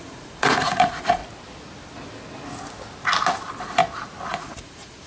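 White plastic bucket lid clicking and clattering as it is fitted onto the bucket. A sharp snap comes about three-quarters of half a second in, followed by a few lighter clicks, then another cluster of clicks about three seconds in.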